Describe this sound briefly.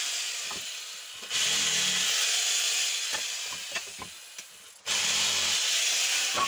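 Handheld angle grinder with a sanding disc sanding wood.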